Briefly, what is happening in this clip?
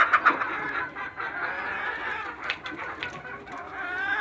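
A flock of chickens clucking continuously, with calls overlapping.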